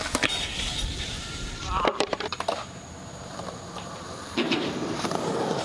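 Skateboard on a skatepark rail and concrete: the board smacks down and rolls off at the start, a quick run of sharp clacks a little past one and a half seconds in, then a scraping slide along the rail near the end.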